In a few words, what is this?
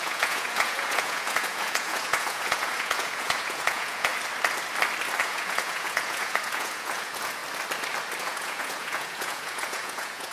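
applause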